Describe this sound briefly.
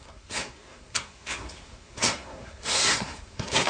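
Household handling noises in a small room: a run of knocks, clunks and rustles as someone moves about and handles things.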